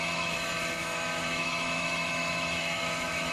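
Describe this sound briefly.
Surface planer running steadily while a Sapele board is fed across its cutter block, a constant machine whine.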